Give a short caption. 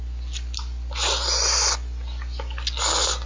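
A person slurping instant ramen noodles from a cup held close to the mouth.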